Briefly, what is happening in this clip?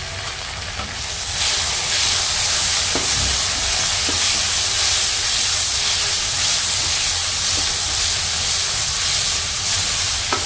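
Shredded potatoes and onion sizzling in hot oil in a kadai, stirred with a metal spatula that scrapes against the pan now and then.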